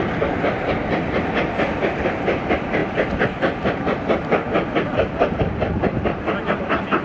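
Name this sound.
train wheels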